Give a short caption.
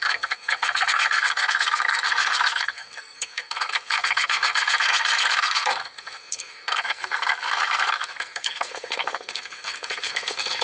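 Hand ratchet wrench clicking fast as bolts are turned out by hand, in several runs of rapid, even ticks with short pauses between them.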